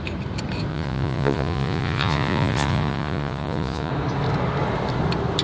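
Steady road traffic noise, with a low engine hum about a second in, and a few light metallic clicks from small brake parts being handled as the rear brake pad wear sensor is worked loose.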